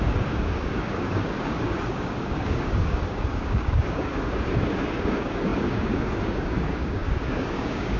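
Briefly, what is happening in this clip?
Sea waves washing and breaking against shoreline rocks, with wind buffeting the microphone in a low rumble.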